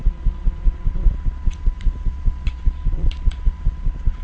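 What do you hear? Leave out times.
A low hum throbbing in a fast, even pulse, with a faint steady high tone. Faint computer keyboard key clicks come through it as text is typed.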